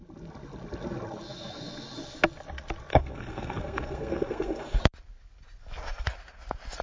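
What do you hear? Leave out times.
Underwater scuba breathing through a regulator.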